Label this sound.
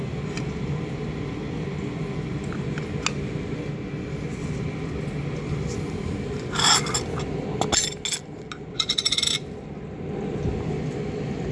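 containers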